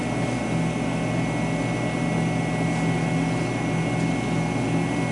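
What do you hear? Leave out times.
Steady low machine hum with a thin high whine, broken by a few faint short clicks.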